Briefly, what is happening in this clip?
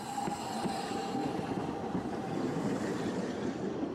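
Narrow-gauge steam train drawing slowly into a station, growing steadily louder as it nears.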